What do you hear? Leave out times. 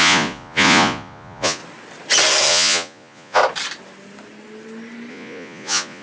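Cordless drill-driver running in short bursts, driving screws to fix a shop light fixture to a wooden batten: about nine bursts.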